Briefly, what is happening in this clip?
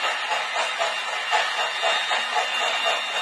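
Model freight train rolling steadily along the track, its wheels making a rapid, even clicking with a faint steady high whine.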